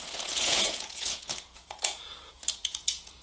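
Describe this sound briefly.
Clear plastic packaging crinkling steadily as a car stereo head unit is pulled out of its bag.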